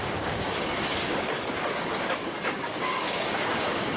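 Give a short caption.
Freight cars rolling past close to the track: steel wheels clattering on the rails, with frequent sharp clicks from the wheels over the joints.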